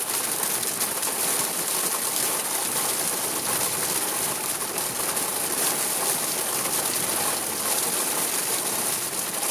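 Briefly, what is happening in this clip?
A large flock of birds calling continuously under the steady hiss of heavy rain.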